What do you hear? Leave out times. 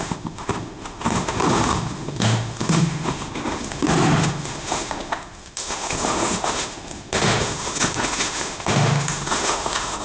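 Plastic bubble-wrap packaging crinkling and tearing as hands pull it open, in irregular bursts of rustling.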